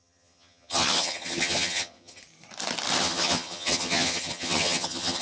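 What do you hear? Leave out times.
Plastic food packaging crinkling and rustling as bagged groceries are handled and shifted, in three bouts with short pauses between.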